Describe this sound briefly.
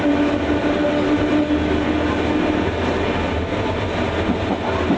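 Onboard running sound in a JR 201-series electric multiple unit motor car. Wheels clatter over the rails under a steady rumble, while the chopper-controlled traction motors and gears whine.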